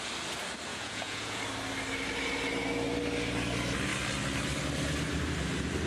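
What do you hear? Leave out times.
Several racing trucks' turbo-diesel engines running hard as they pass, their pitch rising and falling through gear changes, over a steady hiss of tyres on the wet track.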